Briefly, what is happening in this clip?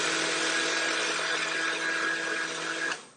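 A Hamilton Beach 58148A 700-watt blender's motor runs at speed, blending fruit in its glass jar.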